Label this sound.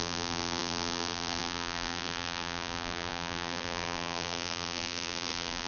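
car tyres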